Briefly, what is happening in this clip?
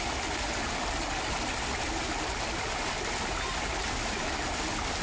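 Shallow stream running over rocks, a steady rushing, burbling flow of water.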